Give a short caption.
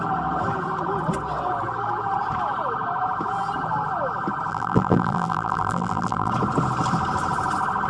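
Police car siren sounding a fast, steady warble, with a lower rising-and-falling tone sweeping in now and then and a few sharp knocks.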